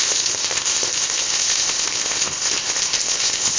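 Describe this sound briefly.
Rain ants (army ants) swarming over dry leaf litter, heard close up as a faint, irregular crackling and ticking over a soft hiss.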